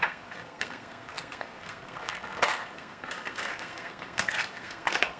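Hands handling a plastic cash envelope and a budget binder: faint rustles and a few scattered light clicks and taps.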